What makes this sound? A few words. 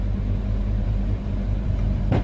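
hammer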